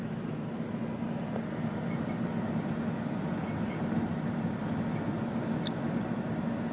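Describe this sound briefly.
Car driving at speed heard from inside the cabin: a steady hum of tyres on the road and engine.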